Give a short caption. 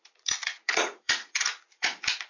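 Small magnetic balls clicking and snapping together as hands press and shape them into a block, in quick runs of sharp clicks broken by pauses.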